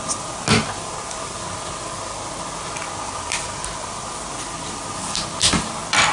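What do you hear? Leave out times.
Plastic K'nex pieces clicking as rods and connectors are snapped together and handled.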